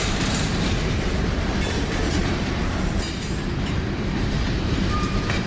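Covered grain hopper cars of a CN freight train rolling past, their wheels running over the rails with a steady low noise.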